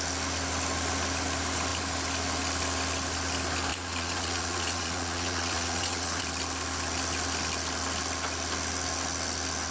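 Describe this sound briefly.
Geothermal borehole drilling rig running steadily: a constant engine hum under a broad hiss.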